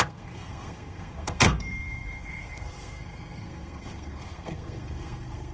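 A sharp click, then a louder thump just before one and a half seconds in, from the SUV's door and fittings being handled, over a steady low outdoor rumble.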